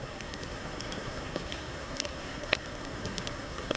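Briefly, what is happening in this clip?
Underwater ambience on a shallow coral reef, heard through the camera's waterproof housing.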